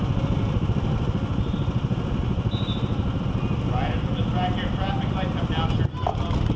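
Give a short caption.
Go-kart engine running steadily as the kart drives around a track, heard from the driver's seat.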